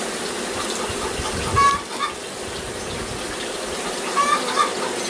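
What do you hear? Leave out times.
Honey bee colony buzzing steadily around its opened comb.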